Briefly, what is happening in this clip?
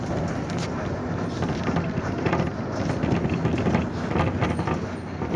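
Engine and road noise of a moving vehicle heard from inside it: a steady rumble with a few short knocks.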